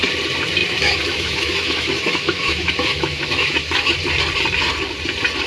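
Steel ladle stirring a thick masala gravy with peas in an aluminium pressure-cooker pot: a steady wet, bubbly churning with many small clicks and scrapes of the ladle against the pot.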